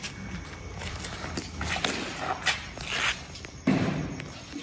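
Footsteps and scuffing on a concrete street, with a few sharp knocks and a louder thud about four seconds in.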